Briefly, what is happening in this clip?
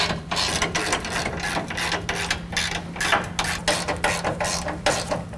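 Hand ratchet with a 19 mm socket clicking in quick, uneven runs as nuts are tightened down on a steel bumper bracket.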